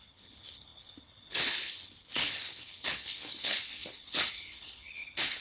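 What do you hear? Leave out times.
Hoe striking and scraping dry soil and leaf litter while ground is worked by hand.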